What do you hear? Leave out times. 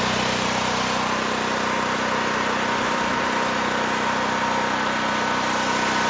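Predator 9000 portable generator's single-cylinder gasoline engine catching on its electric starter, which is powered by a Milwaukee M18 power-tool battery in place of its own starter battery, and rising to a steady run.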